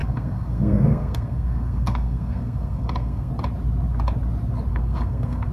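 Typing on a computer keyboard: irregular, scattered key clicks over a low steady hum.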